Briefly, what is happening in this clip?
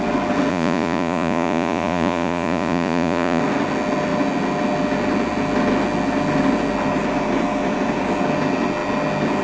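Workshop power tools.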